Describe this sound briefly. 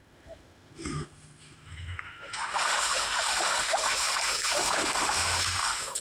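Banni water buffalo rolling in a mud wallow.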